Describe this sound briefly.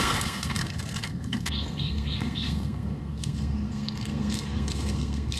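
A bird calling in quick runs of short, high, slightly falling chirps: a brief run early on.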